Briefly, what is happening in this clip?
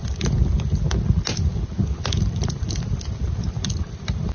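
Wood fire crackling.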